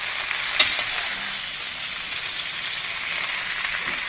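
Leafy greens sizzling steadily as they stir-fry in an aluminium wok, with a metal spatula turning them and one sharp clink of the spatula on the pan about a second in.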